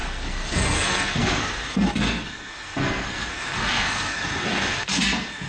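Hammer blows on a wall during demolition: two quick sharp knocks about one and a half seconds in and one more near the end, with bursts of noise in between.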